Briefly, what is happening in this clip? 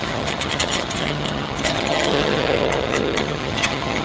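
An Allen key clicking and tapping in the socket-head bolts of a stainless-steel piston filler's clamps as the bolts are undone: irregular small metallic clicks.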